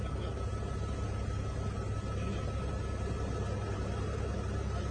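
Helicopter running steadily, heard from inside the cabin: a loud, low rotor-and-engine rumble with a thin steady whine above it.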